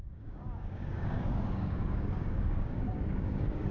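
Sport motorcycle's engine running while riding, with wind noise, as a low steady rumble that grows louder over the first second.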